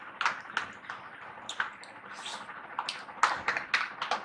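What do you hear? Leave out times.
Metal spoons clicking and scraping in plastic tubs of hard-frozen ice cream, many quick irregular taps as two people eat.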